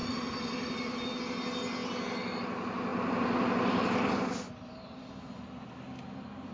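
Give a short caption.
A Czech Railways diesel railcar arriving at the platform: its engine and wheel noise grow louder as it comes in, with high-pitched squeals from the brakes and wheels as it slows.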